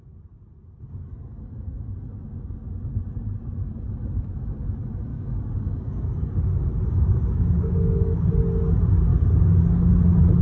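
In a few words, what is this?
phone ringtone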